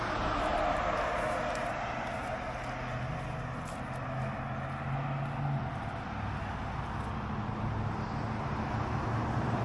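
Road traffic noise: vehicles passing, with a steady low engine hum.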